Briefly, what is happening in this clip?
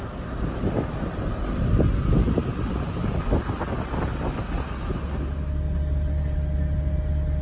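Car driving with wind buffeting the microphone and road noise, under a steady high-pitched hiss.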